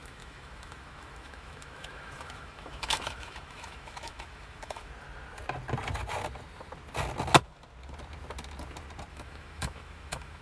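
Plastic dashboard air vent being handled and pressed back into its opening in a 2013 Toyota RAV4's dash: scattered light plastic clicks and knocks, with one sharp snap about seven seconds in as it clips into place.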